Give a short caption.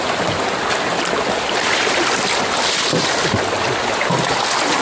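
Shallow stream water running, with splashing as water is poured over a hand sluice box and as someone wades through the shallows.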